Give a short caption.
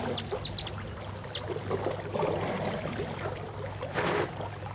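Elephants drinking with their trunks: water trickling and splashing.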